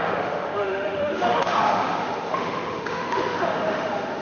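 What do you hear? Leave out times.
Badminton doubles rally: rackets strike the shuttlecock again and again with sharp pings, with thuds of the players' footwork on the wooden court, echoing in a large hall.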